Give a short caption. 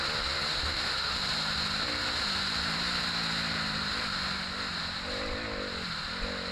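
Motocross bike engine heard from on the bike, revving up and dropping back again and again as the rider accelerates, changes gear and rolls off between turns.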